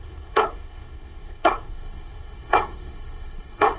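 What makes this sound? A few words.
electric fence charger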